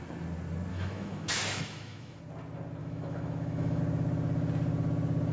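A short, loud hiss about a second in, then an electric angle grinder spinning up and running steadily at full speed.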